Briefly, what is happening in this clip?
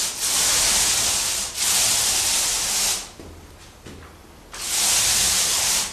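Paint roller on an extension pole rolling water-based matt emulsion onto a wall.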